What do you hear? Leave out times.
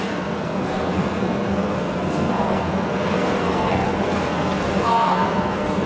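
Echoing splashing and sloshing of water in an indoor pool as children jump in and swim, over a constant low hum, with children's voices now and then.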